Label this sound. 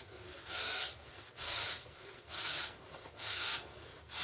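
breathing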